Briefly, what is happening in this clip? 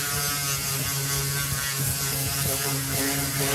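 Orbital sander running against a car's sheet-metal body panel, sanding down a welded repair.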